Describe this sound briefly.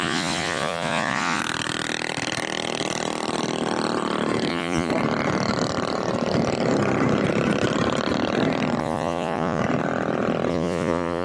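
Mini bike engines revving hard at a drag race.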